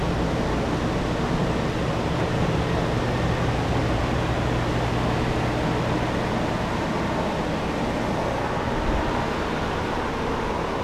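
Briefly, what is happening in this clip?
Steady whooshing rush of water-damage drying equipment, centrifugal air movers and dehumidifiers, running.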